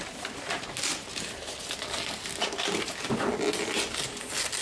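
Gift wrapping paper crinkling and rustling as a present is pulled open, with a sharper crackle about a second in.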